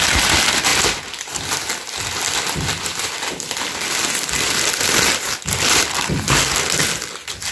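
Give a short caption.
Plastic packaging crinkling and rustling as a courier bag and a clear plastic shoe bag are pulled open and handled.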